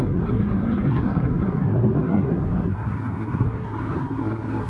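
Wind buffeting the camera microphone, a dense low rumble that eases a little about three seconds in.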